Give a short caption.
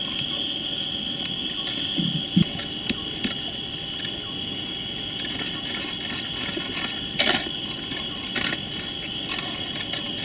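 Night-time insect chorus: steady high-pitched trilling at several pitches.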